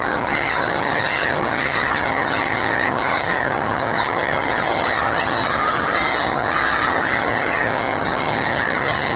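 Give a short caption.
Wild birds calling on and off, with some harsh calls, over a steady hiss of rain.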